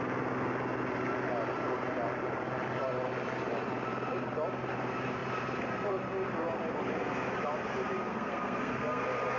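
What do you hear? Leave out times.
Boeing Stearman biplane's radial engine running steadily at taxiing power, a low even hum.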